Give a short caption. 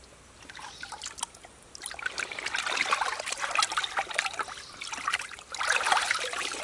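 Water is sloshed in a wok and poured out into a shallow stream, splashing and trickling in bursts.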